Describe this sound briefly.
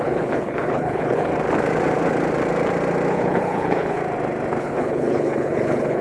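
Go-kart engine running under racing throttle, its pitch slowly rising and falling as the kart speeds up and slows through the corners.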